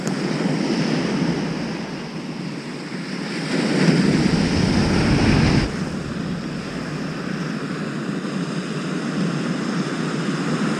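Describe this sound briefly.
High surf breaking on a sandy beach.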